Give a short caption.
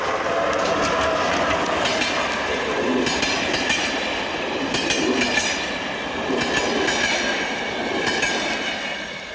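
BDZ series 45 (Skoda 68E) electric locomotive and its passenger coaches passing at speed, wheels clattering over the rail joints.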